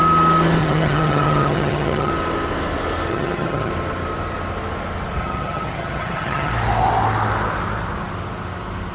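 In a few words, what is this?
motor grader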